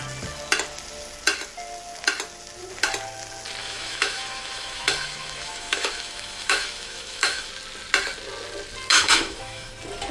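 Butter sizzling under a frying sole while a metal spoon bastes it, clinking against the stainless steel frying pan about once a second, with the loudest clinks near the end.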